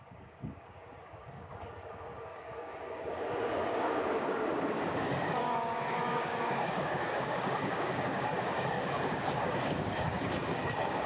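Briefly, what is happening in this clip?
A freight train hauled by electric locomotive 163 022-7 approaches and passes at speed, with a loud running rumble from the locomotive and a long rake of empty flat wagons. The wheels clatter over the rail joints.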